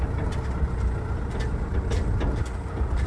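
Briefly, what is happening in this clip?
A motor vehicle's engine running while travelling, with a heavy, steady low rumble and frequent short knocks and rattles.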